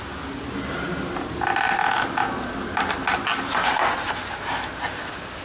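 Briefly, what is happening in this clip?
Handling noises on a workbench: rubbing, rustling and scratching with scattered sharp clicks and taps.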